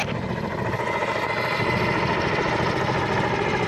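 Kamov Ka-32A coaxial twin-turbine helicopter flying with a slung load: a steady, rapid pulsing from the rotors under an even turbine whine. A short burst of hiss comes right at the start.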